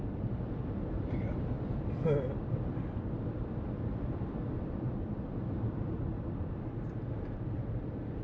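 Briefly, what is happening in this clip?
Steady road noise inside a moving car's cabin: tyres and engine at highway speed, an even rumble.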